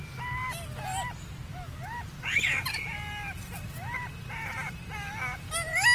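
Rhesus macaque calls: a run of short, high-pitched coos, about two a second, with two louder, higher calls about 2.2 s in and near the end, over a steady low rumble.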